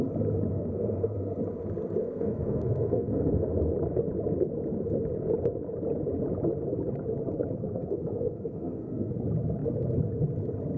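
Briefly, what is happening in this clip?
Underwater sound picked up by a submerged camera: a steady, muffled rumble with bubbling from air escaping the sea-walker diving helmets.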